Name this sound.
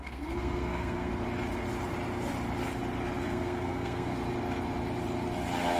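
chaff cutter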